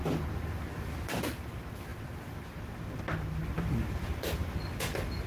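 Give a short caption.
Sharp wooden clicks and taps from rapid chess play, pieces set down on boards and chess clock buttons pressed, about eight in all, some in quick pairs, over a steady low hum.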